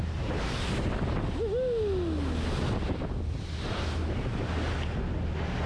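Bow of a party fishing boat running through a shrimp boat's wake: water surging and splashing against the hull in rolls about a second apart, with wind buffeting the microphone over the steady low drone of the boat's engine. A short falling cry sounds about one and a half seconds in.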